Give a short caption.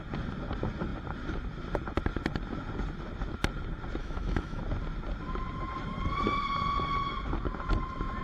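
Heritage train running, a steady rumble with scattered sharp clicks from the wheels. Its whistle sounds two short notes.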